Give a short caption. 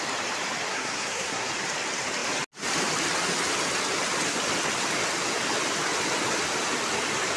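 Shallow rocky river rushing over stones: a steady rush of water.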